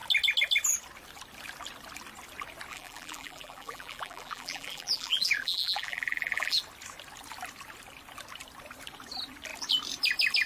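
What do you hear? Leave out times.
Common nightingale (sikatan londo) singing.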